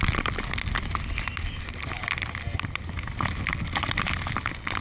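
Storm wind noise on the microphone, with irregular sharp taps of rain and spray hitting the camera on a small open boat in floodwater.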